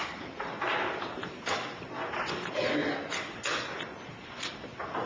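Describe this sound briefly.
Plastic chess pieces being set down on a board and a chess clock being pressed in the quick back-and-forth of blitz play.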